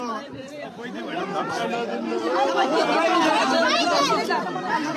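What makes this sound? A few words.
crowd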